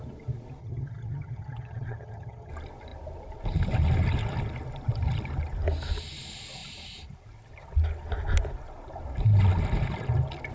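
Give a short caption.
Scuba diver breathing through a regulator underwater: a short hissing inhale.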